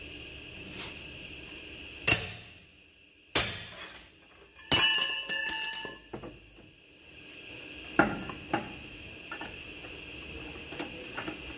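Heavy steel tools clanking: a long steel cheater-bar pipe and socket wrench knocked and handled during lug-nut tightening on a truck wheel, with a ringing metallic clatter about four and a half seconds in and single sharp knocks before and after. A faint steady high hum runs underneath.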